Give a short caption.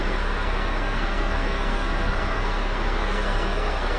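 Scania R560's 560 bhp V8 turbo diesel idling steadily, heard from inside the truck's cab.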